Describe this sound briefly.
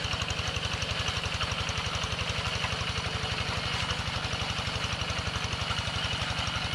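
Two-wheel hand tractor's single-cylinder diesel engine running steadily under load, with a fast, even chugging, as its cage wheels churn through a flooded rice paddy while plowing.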